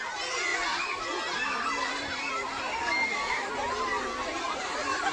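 A crowd of schoolchildren shouting and talking all at once, many voices overlapping with no pause.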